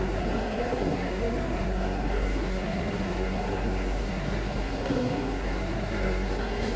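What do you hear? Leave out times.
Alstom Citadis 302 tram running, heard inside the passenger saloon: a steady low rumble of wheels on rail with a hum from the traction equipment.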